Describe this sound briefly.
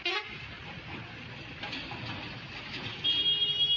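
Steady motor-traffic din with vehicle horns honking several times.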